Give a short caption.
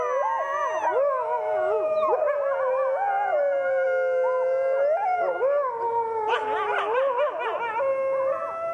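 A pack of red wolves howling in chorus with other wolves: several long, overlapping howls at different pitches, some sliding up and down.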